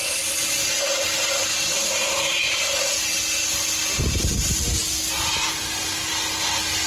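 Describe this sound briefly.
Compressed-air spray gun hissing steadily as it blasts cleaning fluid over a cylinder head.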